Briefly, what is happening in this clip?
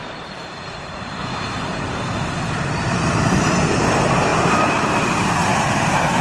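Boeing 757-200 twin jet on final approach, its engine whine wavering up and down.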